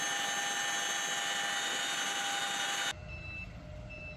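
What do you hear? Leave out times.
Loud, steady cabin noise inside a CH-47 Chinook helicopter in flight: turbine and gearbox whines over a constant rush.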